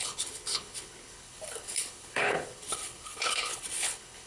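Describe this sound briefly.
ABS cement being brushed onto a 3-inch ABS pipe and fitting.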